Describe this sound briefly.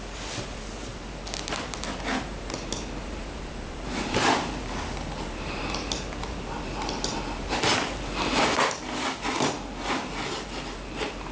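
Irregular rustling, rubbing and clicking close to the microphone, the sound of things being handled at the desk, over a steady low electrical hum.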